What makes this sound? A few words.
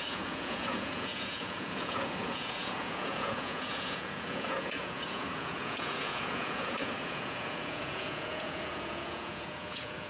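meat slicer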